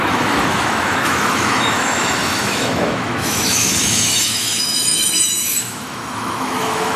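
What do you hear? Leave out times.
Double-stack intermodal freight train rolling past, its steel wheels rumbling and clicking over the rails.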